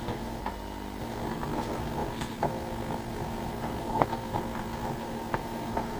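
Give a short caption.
Empty plastic drink bottle being mouthed and pushed about by a puppy, giving irregular sharp clicks and crackles of thin plastic, over a steady low hum.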